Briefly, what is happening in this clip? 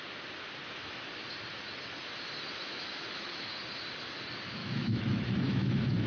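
Steady rain falling.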